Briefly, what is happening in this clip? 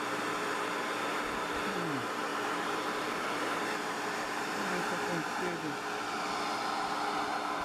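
Philco PLQ1400 1400-watt blender motor running steadily with a hum.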